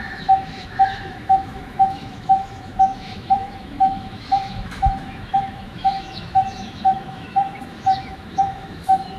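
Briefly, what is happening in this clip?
Coppersmith barbet calling.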